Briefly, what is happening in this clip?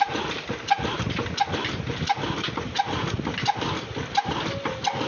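Old black Ruston-type horizontal stationary engine with a large flywheel, running steadily: an even, unbroken rhythm of knocks from the engine.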